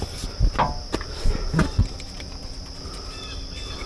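Crickets chirring steadily in the background, with a few scattered light knocks and clicks as a hand works among the wiring and parts in a tractor's engine bay.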